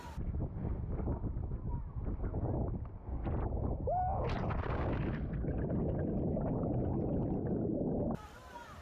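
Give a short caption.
Sea ambience: water lapping and washing around the boat.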